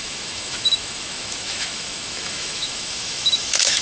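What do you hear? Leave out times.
Close rustling and scraping on a Browning Recon Force trail camera as a hiker handles it.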